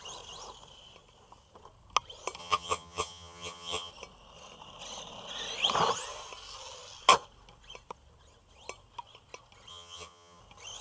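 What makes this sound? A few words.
RC truck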